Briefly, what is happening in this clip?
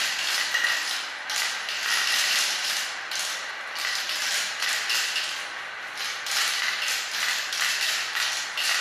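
Small plastic balls rolling through a plastic marble run, a dense continuous clatter of clicks and rattles as many balls spin around funnel bowls and drop through the tubes.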